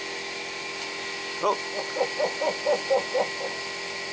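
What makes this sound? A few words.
myna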